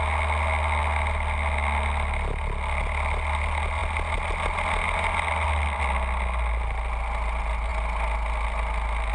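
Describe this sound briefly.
Go-kart engine running steadily at speed, a continuous drone that holds much the same pitch throughout.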